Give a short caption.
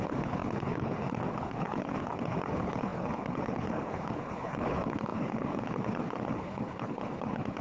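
Aerial fireworks going off in a dense, unbroken barrage: many bangs and crackling bursts in quick succession.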